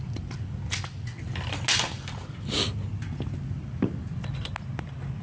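A handful of short sharp metal clicks and taps as a small pressure-washer nozzle tip is handled and fitted into a test-stand pipe, the loudest about one and a half seconds in, over a steady low hum.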